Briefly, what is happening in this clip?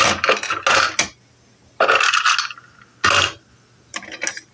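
Small plastic and metal toy-train parts clicking and clattering as the chassis is taken apart by hand with a small screwdriver.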